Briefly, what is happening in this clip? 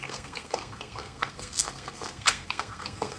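Close-miked eating of crab and shrimp in Padang sauce: biting, crunching and chewing with wet mouth sounds.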